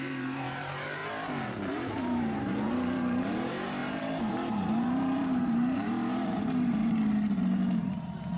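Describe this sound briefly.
Rock bouncer buggy's engine revving hard under load on a steep hill climb.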